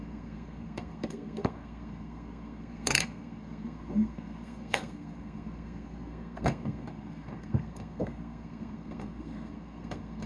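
Scattered light clicks and knocks of small makeup items being handled and set down, the loudest about three seconds in, over a faint steady hum.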